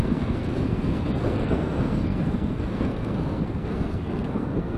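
Steady rush of wind over the onboard camera's microphone on a radio-controlled model plane flying low. The rush eases slightly toward the end.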